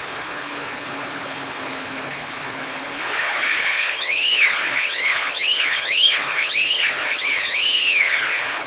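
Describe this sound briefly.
Vacuum-cleaner-powered twin air turbine rotary tool spinning up and down: its high whine rises and falls in several quick surges over the steady drone of the vacuum cleaner.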